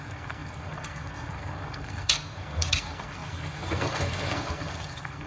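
Shrimp and vegetable soup bubbling at a rolling boil in a stainless steel pot. Metal chopsticks knock sharply against the pot twice, about two and a half seconds in, then stir the soup.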